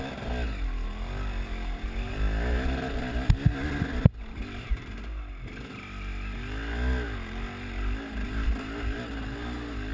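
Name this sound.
dirt bike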